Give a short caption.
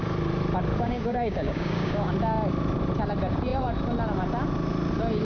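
A voice, wavering in pitch like singing, runs throughout over a steady rush of wind and motorcycle riding noise.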